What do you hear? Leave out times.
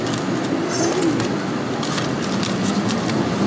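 Black paper and card being handled and cut with scissors: a few sharp clicks and rustles.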